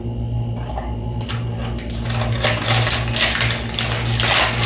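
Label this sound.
spoon and bowl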